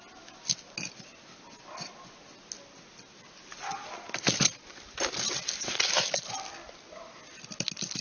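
A metal garden trowel scraping and scooping gritty, pebbly potting mix into a small pot, with the crunch and rattle of small stones. The scraping is heaviest in the middle and ends in a quick run of clicks.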